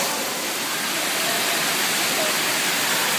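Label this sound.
pool water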